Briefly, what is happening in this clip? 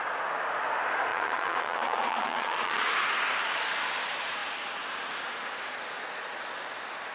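Road traffic on wet asphalt after rain: a steady hiss of distant cars.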